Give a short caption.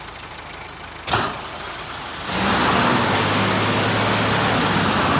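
Plastic bottles crash and rattle as a body tumbles into a recycling container.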